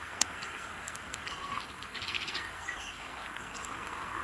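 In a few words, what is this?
birds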